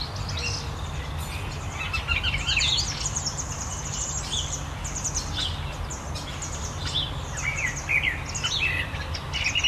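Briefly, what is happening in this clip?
Small birds chirping over and over, many short calls, over a steady low background rumble.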